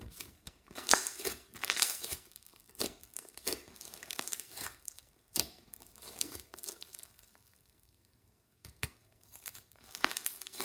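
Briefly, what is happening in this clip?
Hands squeezing, poking and stretching a thick lump of fluffy slime with floam beads mixed in. It gives off crackling pops and tearing sounds in repeated bursts, with short quieter gaps between.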